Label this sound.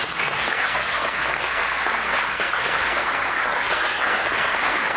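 audience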